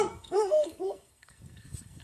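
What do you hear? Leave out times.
Chocolate Labrador retriever barking in short, high, yelping barks.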